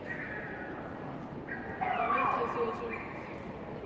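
A dog whining and yipping in high-pitched cries: a short whine, then about two seconds in a louder run of yelping whines that slide down in pitch.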